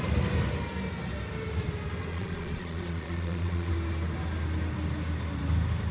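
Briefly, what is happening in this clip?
Scania L113CRL bus heard from inside the cabin while moving: the rear-mounted six-cylinder diesel drones steadily, its pitch sliding down and back up as the bus slows and pulls away.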